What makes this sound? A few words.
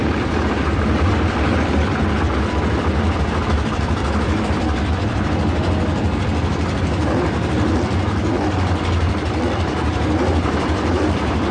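race car engine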